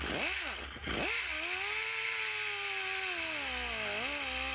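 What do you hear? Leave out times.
Corded angle grinder with a cut-off disc cutting a piece off an old hood strut held in a vise.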